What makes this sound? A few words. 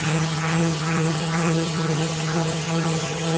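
orbital sander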